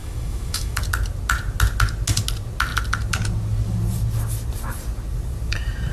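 Computer keyboard typed on: a quick run of about a dozen keystrokes spelling out the words "story book", then a few fainter taps.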